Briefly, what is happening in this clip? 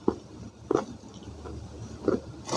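Dry baked multani mitti (fuller's earth clay) crunching, bitten and chewed and snapped apart by fingers on a steel plate close to the microphone. Irregular sharp crackles and snaps.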